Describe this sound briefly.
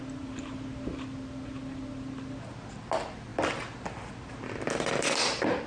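Crinkling plastic and sharp snapping clicks as a plastic takeout food container is unwrapped and its clear plastic lid is pried off.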